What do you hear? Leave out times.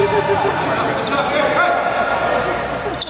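Basketball game on a hardwood court in a large echoing gym: the ball bouncing amid players' shouting and calls.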